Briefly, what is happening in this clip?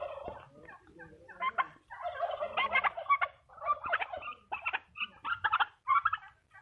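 Domestic turkey toms gobbling.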